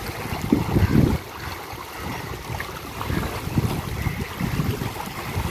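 Wind buffeting the microphone in uneven low gusts, the strongest about a second in, over the lapping and rippling of a shallow river current at the shore.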